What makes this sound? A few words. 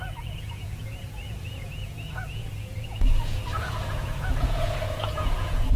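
wild turkey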